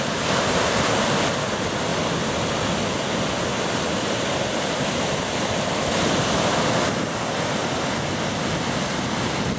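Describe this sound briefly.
Ocean waves breaking and rushing, with wind buffeting the microphone. The roar shifts abruptly in level and tone several times.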